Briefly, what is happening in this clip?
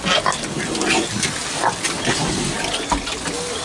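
Raccoons moving about on a wooden deck and bench.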